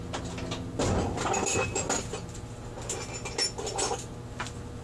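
Irregular light metallic taps and clinks, about eight of them, loudest about one and a half seconds in: a small metal tool tapping the small metal T into its slot in a Rochester 4GC carburetor's cast body to seat it.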